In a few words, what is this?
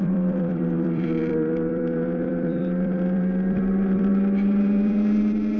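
electric motor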